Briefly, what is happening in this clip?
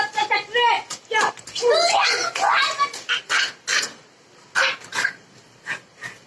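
Children's voices calling out in short bursts, mixed with many sharp slaps and knocks during the first two-thirds.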